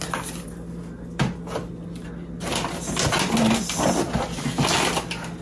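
Rustling and a few light knocks as items are handled and moved about, with a brief hum of a voice about three and a half seconds in.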